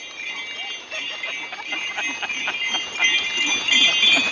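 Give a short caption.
Sleigh bells on a horse team's harness jingling as the horses trot through snow pulling a bobsleigh, with hoofbeats among the jingling.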